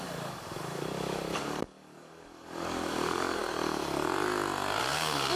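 A dirt bike engine idling steadily, broken off by a sharp click about two seconds in. Then another dirt bike approaches, its engine running and revving louder towards the end.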